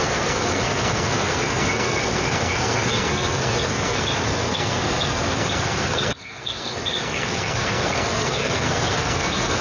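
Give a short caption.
Fountain water splashing steadily as jets fall into a shallow channel and water spills down stone steps, with small birds chirping now and then.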